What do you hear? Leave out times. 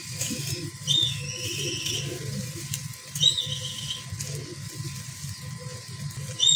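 Hands crumbling and squeezing a damp-dry sand and cement mix, with soft gritty crunching as it breaks and falls.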